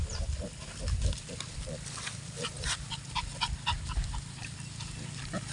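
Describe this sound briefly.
A sow and her litter of piglets calling, many short grunts and squeals scattered throughout.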